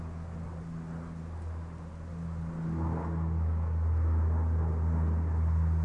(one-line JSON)
{"date": "2011-06-23 07:20:00", "description": "Brussels, Place Loix on a windy day.", "latitude": "50.83", "longitude": "4.35", "altitude": "59", "timezone": "Europe/Brussels"}